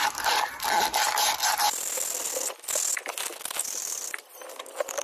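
Sandpaper rubbed by hand on the end of a PVC pipe, in quick scratchy strokes for about two seconds, then fainter, sparse scraping. The pipe end is being sanded down so it turns easily inside a tight 90-degree PVC elbow.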